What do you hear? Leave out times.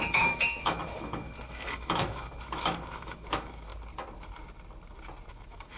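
Steel tie-down chain clinking and rattling as it is handled and hooked in place, link against link.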